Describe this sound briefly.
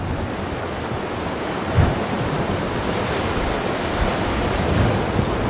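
Whitewater rapid rushing around a rowed raft.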